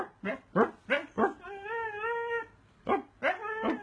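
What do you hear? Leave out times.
Siberian husky vocalizing.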